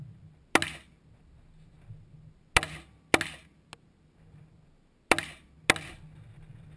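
Semi-automatic rifle shots from AK-47 and AR-15-type rifles, fired singly, five in all. One sharp crack comes about a second in, then two in quick succession near the middle, then two more near the end.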